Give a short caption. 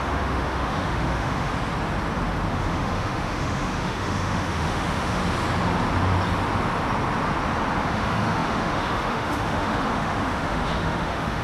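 Steady hum of road traffic, with faint short high chirps and ticks scattered through it.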